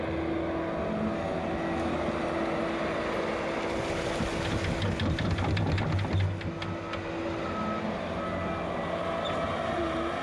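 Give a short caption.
John Deere compact track loader's diesel engine running under load as it pushes and spreads backfill dirt, with its backup alarm beeping at times when it reverses.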